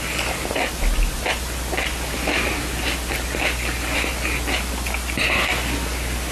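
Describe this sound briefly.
A child chewing a mouthful of raw jalapeño pepper: soft, irregular crunching clicks.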